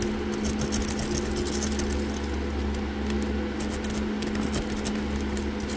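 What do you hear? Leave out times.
Lock pick rake scraping and rattling over the pins inside the keyway of a Zeiss Ikon SK6 cylinder lock: a continuous run of small metallic clicks and scratches. A steady low hum runs underneath.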